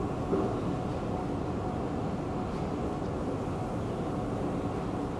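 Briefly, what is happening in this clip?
Stockholm metro train noise.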